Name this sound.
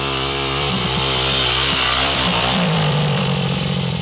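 dirt bike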